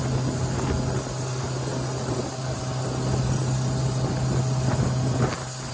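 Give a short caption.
Jet boat's Ford/Kodiak 2.4-litre inline-four inboard, driving a Hamilton 751 water jet, running steadily under way with a constant low drone over wind and water rush.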